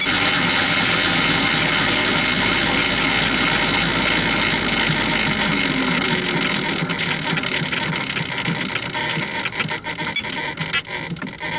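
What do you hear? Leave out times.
Onboard sound of an 800-size electric RC helicopter, a Roban Bell 222 scale model, sitting on the ground with its motor, gears and rotor winding down.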